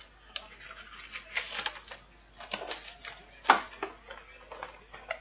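Trading cards and their plastic pack wrappers being handled close to the microphone: irregular clicks, taps and crinkles, the loudest a sharp click nearly four seconds in.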